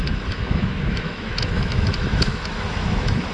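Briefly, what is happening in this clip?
Wind buffeting the microphone, a gusty low rumble, with faint scattered ticks.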